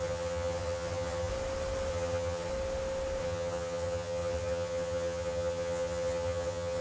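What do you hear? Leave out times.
A steady single-pitched electrical hum that holds without change, over a faint low rumble.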